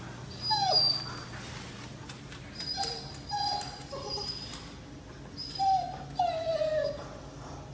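Australian Shepherd whining in a series of short whimpers, each sliding down in pitch, about seven in all, over a faint steady low hum.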